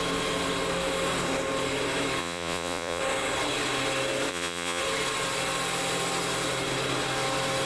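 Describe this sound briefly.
Industrial air compressor machinery running: a loud, steady drone with several constant hum tones.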